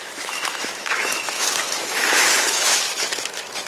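Rustling and light crackling of forest undergrowth and leaf litter as someone moves among ferns close to the ground, with a louder swell of rustling about two to three seconds in.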